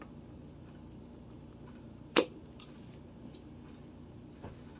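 A sharp click a little over two seconds in, followed by three fainter clicks over the next two seconds.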